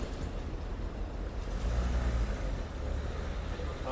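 Steady low rumble of a van-style taxi's engine as it draws up close, over general traffic.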